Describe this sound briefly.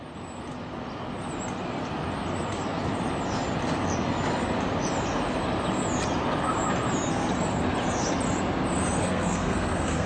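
Road traffic noise, with vehicles passing that swell and fade.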